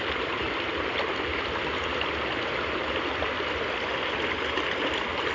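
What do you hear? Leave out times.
Fast, shallow creek water rushing steadily through grass and reeds.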